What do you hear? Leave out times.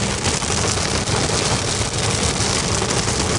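Heavy rain pelting the roof and windshield of a moving car, heard from inside the cabin as a dense, steady patter of countless drops over the car's road noise on the wet road.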